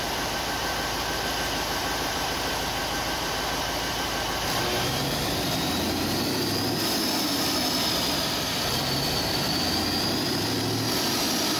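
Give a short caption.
Liebherr D9508 V8 diesel engine running on a test bench. It runs steadily.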